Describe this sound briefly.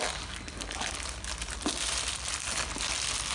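Clear plastic parcel wrapping crinkling and tearing as it is cut open with scissors and pulled off a cardboard box. A continuous crackly rustle runs through it, with a few sharp crackles.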